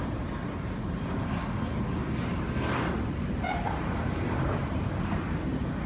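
Airbus A319 airliner's twin IAE V2500 turbofans heard from the ground as the jet passes overhead: a steady low rumble, growing slightly louder.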